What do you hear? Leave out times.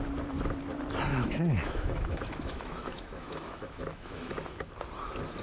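E-bike rear hub motor whining steadily, its pitch wavering slightly, over tyre rustle and small rattles from the bike on a dirt trail. Three brief sliding, voice-like sounds come through.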